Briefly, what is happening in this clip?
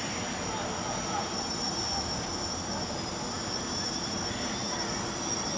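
Steady, unchanging high-pitched insect chirring from crickets, over a low, even rumble of background noise.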